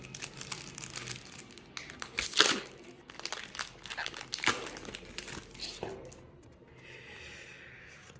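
A foil Pokémon booster pack wrapper crinkling and crackling in irregular bursts as it is handled and opened. The loudest crackles come about two and a half and four and a half seconds in, and it goes quieter near the end.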